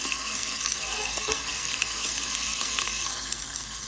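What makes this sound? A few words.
frying fish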